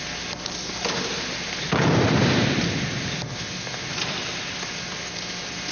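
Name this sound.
body falling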